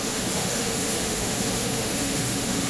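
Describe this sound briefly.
Steady running-water and pump noise of an aquarium system, with a faint low hum under an even wash of water.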